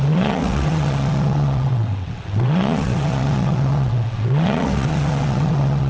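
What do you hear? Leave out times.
Mercedes-Benz E55 AMG's supercharged 5.4-litre V8 revved at standstill through an aftermarket muffler kit, the exhaust note rising and falling with each press of the throttle.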